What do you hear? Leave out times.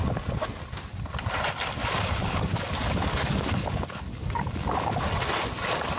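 Skis scraping and chattering over icy snow on a downhill run, with wind buffeting the phone's microphone as a steady low rumble.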